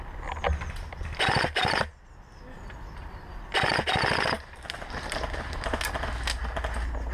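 Gas blowback airsoft rifle (M4 type) firing short full-auto bursts: two quick bursts about one and a half seconds in, then two more about four seconds in, each a fast rattle of shots. Softer rustling and ticks of brush between and after the bursts.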